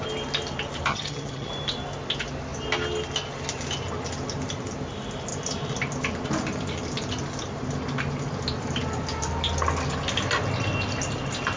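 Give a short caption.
Batter-coated stuffed green chillies (mirchi vada) deep-frying in hot oil in a steel kadai: a steady sizzle full of crackling and small pops.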